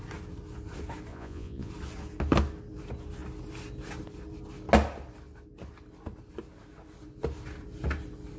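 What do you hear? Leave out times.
A ball of sourdough dough being handled and shaped in a plastic bowl: irregular dull thumps and knocks as the dough is set down and pressed against the bowl.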